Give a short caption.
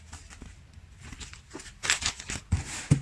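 Paper and foil wrappers of individually packed tea bags crinkling and rustling in bursts as they are shuffled through by hand.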